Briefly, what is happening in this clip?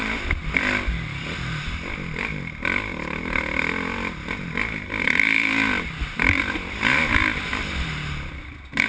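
Dirt bike engine revving up and down continuously as the bike is ridden hard along a forest trail.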